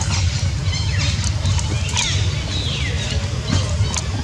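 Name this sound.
animal calls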